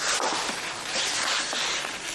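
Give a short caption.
Paper rustling with scattered light clicks and taps as notes are handled.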